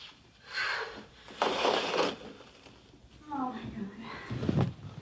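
Indistinct, hushed voices that come and go in short stretches, with a brief breathy hiss of noise about two seconds in.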